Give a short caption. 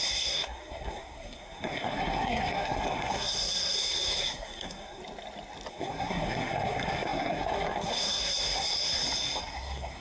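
Scuba diver breathing through a regulator underwater: a short hissing inhale.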